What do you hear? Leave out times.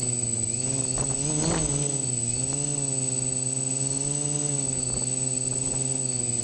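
Multirotor drone's electric motors and propellers humming steadily, the pitch wavering up and down as the throttle is constantly corrected.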